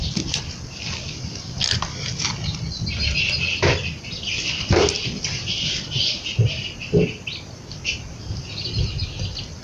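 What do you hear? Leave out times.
Water splashing and sloshing in a rusty metal basin as a hand grabs at small fish, with irregular sharp splashes and knocks against the basin.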